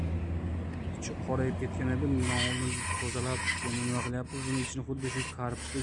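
Aerosol carburettor cleaner spraying onto a car's throttle body to clean it, starting about two seconds in as a loud steady hiss, with brief stops as the nozzle is released, over a man talking.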